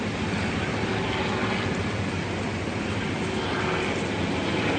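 Steady low drone of a boat engine under a constant wash of wind and water noise.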